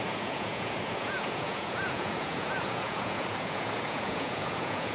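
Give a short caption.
Steady hiss of light rain falling on leaves.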